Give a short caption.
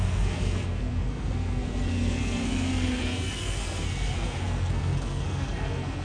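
Road traffic on a town-centre street with a London bus running past close by.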